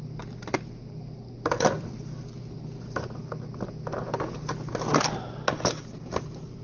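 Irregular clicks and light clattering as two LED light bars and their wiring are handled and knocked together, about a dozen sharp knocks, over a faint steady low hum.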